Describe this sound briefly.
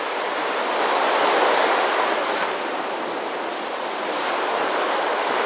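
Small waves breaking and washing onto a sandy beach.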